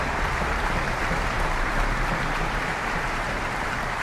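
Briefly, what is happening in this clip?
Concert hall audience applauding.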